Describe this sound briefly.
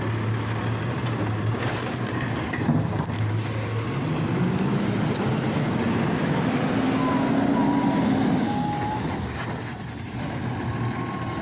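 Automated side-loading garbage truck running steadily at the curb.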